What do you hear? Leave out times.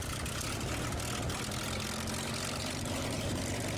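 Piston-engine propeller aircraft idling on the ground: a steady, even engine drone with propeller noise.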